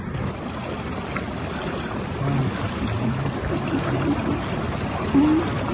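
Water running with a steady rush, like a stream or trickle.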